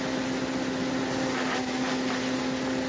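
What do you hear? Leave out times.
Old maize grinding mill running steadily with a constant hum, grinding corn cobs fed by hand into its hopper. Short knocks come at uneven intervals as the cobs are broken up.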